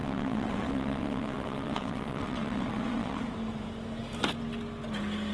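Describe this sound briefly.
John Deere 325G tracked skid steer's diesel engine running under load as it drives with its grapple.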